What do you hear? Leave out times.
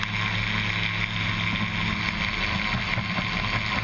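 Aircam amphibian's twin engines running steadily at high power.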